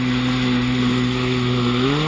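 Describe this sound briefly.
Yamaha WaveBlaster 701 jet ski's two-stroke twin engine running at speed, its pitch stepping up and down several times as the throttle changes.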